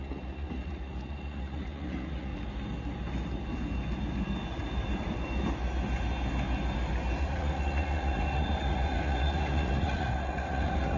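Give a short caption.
Class 57 diesel-electric locomotive passing.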